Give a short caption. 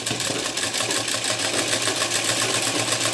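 Black straight-stitch sewing machine running, its needle going fast and steadily as it sews a straight seam through two layers of muslin.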